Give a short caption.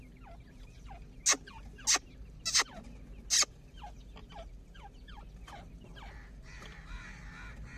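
Captive grey francolin calling.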